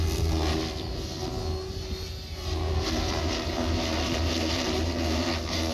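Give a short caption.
Radio-controlled aerobatic model plane, an XL Power Specter 520, flying past, its motor and propeller drone rising and falling in pitch as it manoeuvres.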